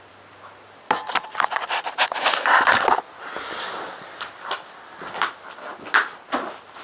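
Camera handling noise: a quick run of sharp clicks and knocks as the camera is moved and set down, then scattered soft rustling and knocks.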